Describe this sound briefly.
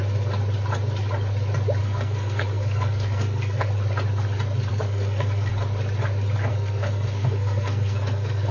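1961 Hoover Keymatic 3224 front-loading washing machine churning a load of clothes in water: a steady motor hum with continual sloshing and splashing in the drum.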